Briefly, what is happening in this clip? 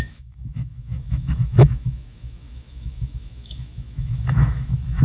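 A low, uneven rumble with four sharp knocks.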